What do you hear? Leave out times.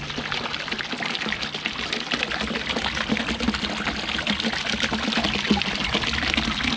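Boulder fountain: water welling up around the base of a large upright stone into a round basin and spilling down a rocky channel, a steady splashing trickle.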